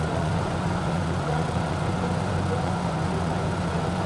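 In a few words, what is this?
tractor engine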